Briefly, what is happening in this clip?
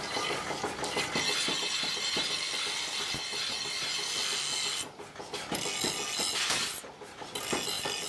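Bench grinder wheel grinding a steel cleaver blade: a loud, steady high-pitched grind that dips briefly several times as the blade is eased off and pressed back onto the wheel.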